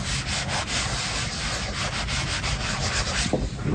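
A mini iron sliding back and forth over a folded t-shirt hem: a faint, scratchy rubbing of the soleplate on the fabric as the fold is pressed flat.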